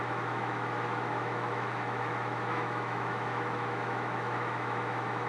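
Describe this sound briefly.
Countertop microwave oven running: a steady low hum with an even whirring noise over it.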